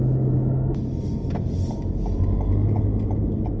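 Car cabin noise while driving: steady engine and road rumble, with the turn-signal indicator clicking about three times a second from about one and a half seconds in, ahead of a left turn.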